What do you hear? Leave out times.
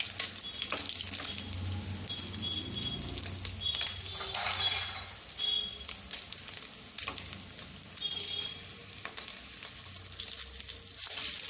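Batter-coated bread sandwiches frying in hot oil in a non-stick kadai: a steady sizzle with dense crackling, and a wooden spatula scraping as it presses and moves the pieces in the pan.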